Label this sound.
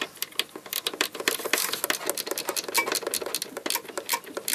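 ratchet spanner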